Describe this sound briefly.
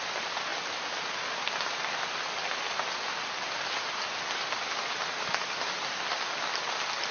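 Steady rain falling: an even hiss of rain on a surface, with a few faint drop ticks scattered through it.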